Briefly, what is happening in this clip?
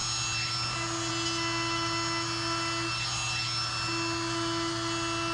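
DeWalt cordless compact router running steadily with a high whine, its bit cutting along the edge of an end-grain hardwood cutting board. A lower tone drops out and comes back a few times as the cut goes on.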